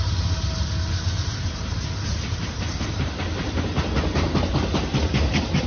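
Norfolk Southern intermodal freight train passing close by: the diesel locomotive's engine drone fades out in the first moment. It gives way to a heavy rumble of container and trailer cars and a rapid clatter of wheels over the rail joints, building from about one and a half seconds in.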